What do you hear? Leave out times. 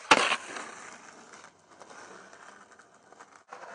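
Skateboard wheels rolling on concrete and asphalt, broken by sharp clacks of tail pops and landings, in several separate takes.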